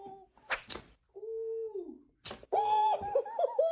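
A man crying out and laughing in pain while his armpit is waxed: a held vocal 'ooh' that falls in pitch at its end, then broken high laughter. Two sharp, sudden noises come about a second and two and a half seconds in.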